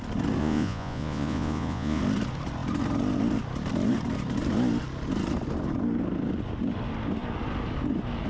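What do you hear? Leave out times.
Enduro motorcycle engine running as the bike is ridden, its note rising and falling with the throttle.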